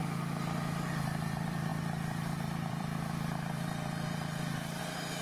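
Vermeer SC30TX tracked stump grinder's engine running steadily at the stump, easing slightly in level about four and a half seconds in.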